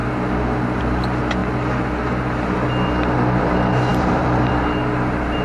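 Lorry's diesel engine running steadily at low revs, heard from inside the cab, with one sharp click just after the start. From about halfway, the reversing alarm beeps about once a second as the lorry backs up.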